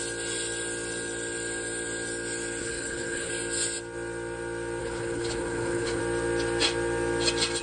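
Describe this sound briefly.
Handheld plasma cutter cutting 1/8-inch steel sheet.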